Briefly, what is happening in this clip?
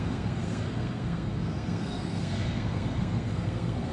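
Departing NJ Transit MultiLevel bi-level coaches rolling past on the platform track.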